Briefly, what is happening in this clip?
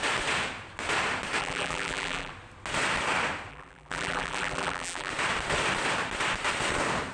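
A string of firecrackers bursting on the ground.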